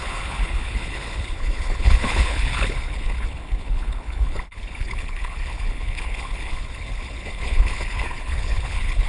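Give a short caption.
Water rushing and splashing around a 6'8" Liddle M3P hull surfboard as it planes along a small wave, heard close up from the board, with a steady low rumble of water and wind on the microphone.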